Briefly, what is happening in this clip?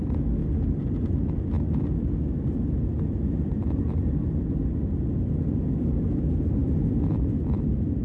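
Airbus A320 jet engines at takeoff power, heard from inside the cabin as a loud, steady rumble during the takeoff roll.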